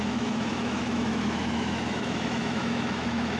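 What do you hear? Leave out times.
Crawler combine harvester's diesel engine running steadily.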